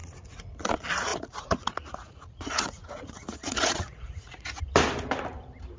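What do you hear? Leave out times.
A cardboard box being opened by hand: the flaps and a paper insert being pulled back, scraping and rustling in about four short bursts with small clicks between.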